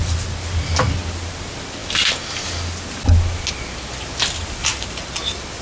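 Scattered light clicks and knocks of metal workshop parts being handled at a small lathe, with one sharper knock about three seconds in.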